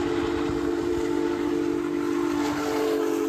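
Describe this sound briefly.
Union Pacific Big Boy 4014's steam whistle: a short blast.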